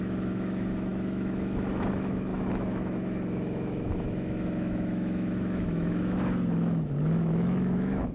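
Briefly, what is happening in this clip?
Porsche Cayenne V8 engine running at a steady pitch as the SUV slides in circles on wet sand and mud.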